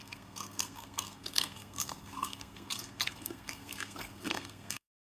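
A person chewing crunchy food close to the microphone, with irregular crisp crunches several times a second. The sound cuts off abruptly about four and a half seconds in.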